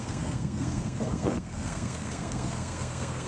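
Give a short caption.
Wind buffeting the microphone over choppy open water, with waves splashing and a low steady hum underneath.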